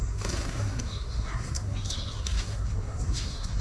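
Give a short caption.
Small garden birds giving short, high chirps and calls at a bird feeder, with scattered light clicks and taps. A steady low hum runs underneath.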